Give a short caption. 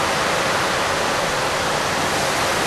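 Tractor-driven mobile maize mill running, a steady machine hum with the rushing hiss of ground corn moving through the augers and conveyor.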